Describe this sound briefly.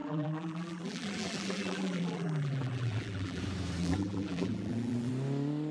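Historic Opel rally car engines at full throttle, pitch climbing and falling with each gear change as the cars sweep past.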